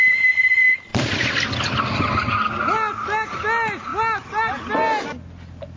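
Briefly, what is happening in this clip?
Pyrotechnic ground burst simulator.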